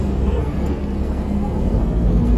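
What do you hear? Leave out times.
Interior ride noise of a New Flyer D40LF diesel city bus.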